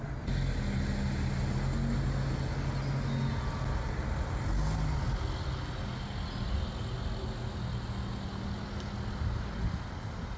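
A car engine running with a steady low hum, mixed with traffic noise, and a brief louder swell about halfway through.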